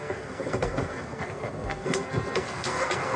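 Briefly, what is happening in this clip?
Packaging being handled: crinkling and crackling plastic bubble wrap and cardboard as a boxed metal shield is worked out of its box, with scattered sharp clicks and pops.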